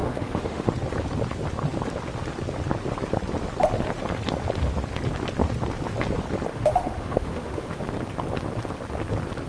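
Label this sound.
rain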